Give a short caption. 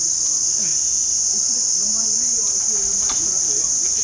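Steady, high-pitched chorus of insects buzzing without a break at an even level.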